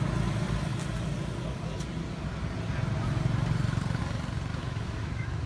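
Low engine rumble of a motor vehicle passing on a nearby road, swelling to a peak about three and a half seconds in and then easing off. A short high squeal that rises and falls comes right at the end.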